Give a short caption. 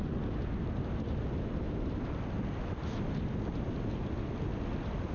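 Steady low rumble of a car on the move: tyre and road noise with the engine underneath, holding even throughout.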